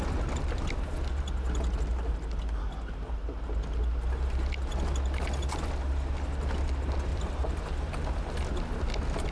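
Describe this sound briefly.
Suzuki SJ413 driving at low speed on a rough dirt trail: its 1.3-litre four-cylinder engine runs steadily under a deep rumble, with many small knocks and rattles as it rolls over the rough surface.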